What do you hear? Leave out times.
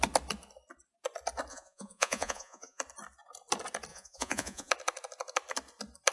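Typing on a keyboard.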